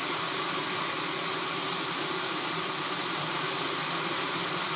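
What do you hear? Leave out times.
Model jet turbine running with a high whine over a steady rush of exhaust.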